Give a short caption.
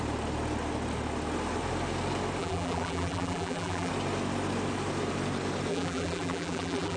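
Cessna 172's piston engine and propeller running at low power, heard from inside the cabin.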